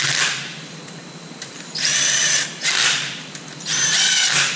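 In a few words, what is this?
power drill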